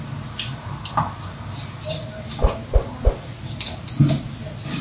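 Plastic popsicle stick-lids being pushed into a plastic ice-lolly mould tray: light plastic clicks and taps, with three sharper knocks in quick succession near the middle.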